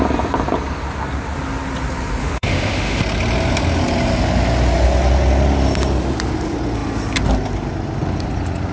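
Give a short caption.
A supercar's engine accelerating hard.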